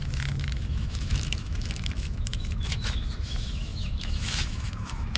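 Plastic zipper-lock bag being pressed shut and handled: scattered light crinkles and small clicks over a steady low background rumble.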